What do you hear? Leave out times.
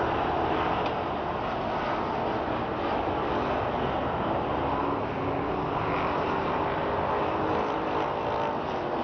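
A field of Hoosier Stock race cars running on a dirt oval, their engines a loud steady mass of sound whose pitch rises and falls as the cars accelerate and lift through the turns.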